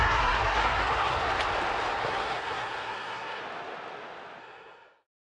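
A rushing noise effect from the logo outro, a steady wash with no pitch or rhythm, fading slowly and gone a little after four and a half seconds in.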